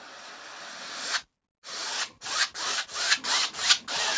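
A paintbrush rubbing oil paint across a canvas: a steady scrubbing for about a second and a half, then after a short pause a run of quick back-and-forth strokes, about three a second.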